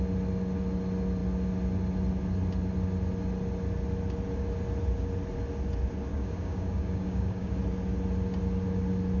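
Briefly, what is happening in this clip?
Cabin noise of a regional jet taxiing on the ground, heard inside the cabin.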